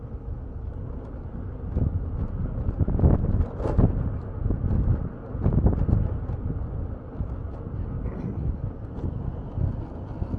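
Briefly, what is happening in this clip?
Wind buffeting the microphone in irregular gusts over the low rumble of the vehicle driving along the street.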